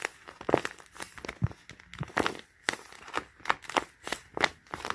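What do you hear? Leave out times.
A tape-covered paper squishy being squeezed and pressed by hand.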